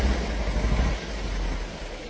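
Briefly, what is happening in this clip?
Old jeep engines running.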